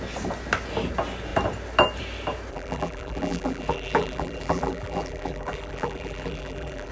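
Puppies eating dry kibble from small ceramic bowls: irregular clicks and clinks of kibble and bowls knocking on a wooden deck. A brief high squeak about two seconds in.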